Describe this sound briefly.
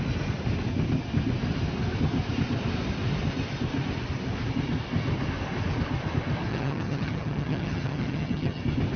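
Passenger coaches of a long express train rolling past at speed: a steady rumble of steel wheels on rail with many short clicks from the wheels running over the track.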